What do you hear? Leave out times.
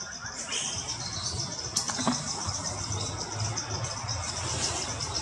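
Forest insects trilling steadily in a high, rapidly pulsing chorus.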